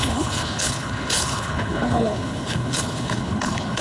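A few light, irregular knocks of a wooden stick tapping a young tree trunk, with faint voices in between.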